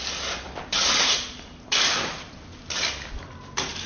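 Plastic fan rake dragged through freshly cut grass clippings, about one stroke a second: five rustling scrapes, each starting sharply and fading out.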